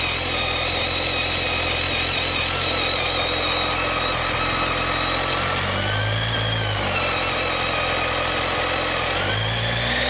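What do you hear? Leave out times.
BMW K1300S inline-four motorcycle engine idling with a steady high-pitched screechy whine over it.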